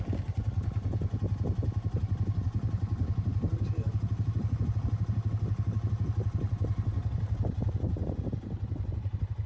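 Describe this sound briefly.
Vehicle engine running at a steady pace: a low drone with a fast, even pulse.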